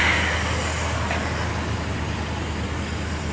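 Steady low hum of an idling truck engine, with a hiss near the start that fades within about a second.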